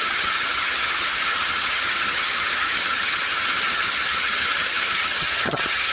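Mountain stream rushing over boulders in small cascades: a steady, loud hiss of water. About five and a half seconds in there is one brief low thump.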